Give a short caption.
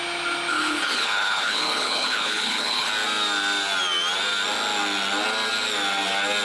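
Parkside PWSA 20-Li C3 cordless angle grinder cutting through ribbed steel rebar with a metal cutting disc: a loud high whine over a grinding rasp, its pitch dipping and wavering as the disc is pressed into the bar.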